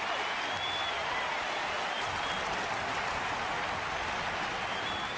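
An audience applauding steadily, with a few faint whistles, dying down a little near the end.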